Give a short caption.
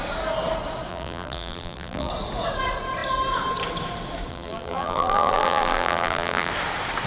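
A basketball bouncing on a hardwood gym floor during a children's game, with children's voices calling across a large, echoing gym.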